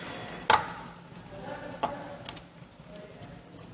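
Light clicks and taps of small metal nuts and bus bars being set by hand onto plastic battery cell caps. The sharpest click comes about two-thirds of a second in, with others near two seconds.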